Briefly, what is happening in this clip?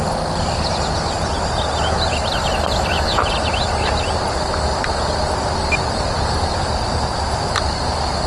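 Steady outdoor field ambience: insects droning at a high, even pitch over a low steady hum.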